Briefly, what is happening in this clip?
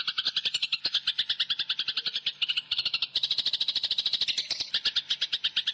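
Sparrows giving a rapid, dense string of harsh chirps: the agitated chatter of fighting sparrows.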